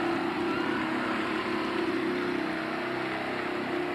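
Small engine of a bumper boat running steadily: a constant, even drone.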